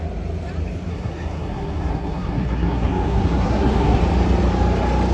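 Go-kart engines running on the track, one kart's engine note climbing and getting louder from about one and a half seconds in as it comes close.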